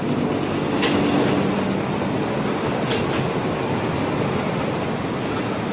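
Diesel shunting locomotive running with freight wagons: a steady running noise of engine and wheels on the rails. A sharp metallic clack comes about half a second in, and another about two and a half seconds in.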